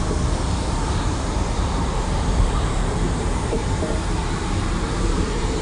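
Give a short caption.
Union Pacific Big Boy 4014, a 4-8-8-4 articulated steam locomotive, heard at close range.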